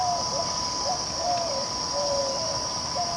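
Outdoor evening chorus of animal sounds: a steady high-pitched insect drone with a thin steady tone beneath it, and short, slightly falling lower calls repeating about twice a second.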